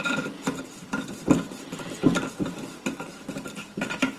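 Screwdriver handle with a socket extension turning a nut onto a scooter exhaust silencer's mounting bolt: irregular metal clicks and short scrapes, a few a second, as the nut is run down.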